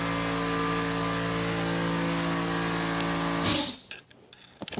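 Steady electrical hum with a hiss. It cuts off abruptly about four seconds in after a short rustle, leaving a few faint clicks.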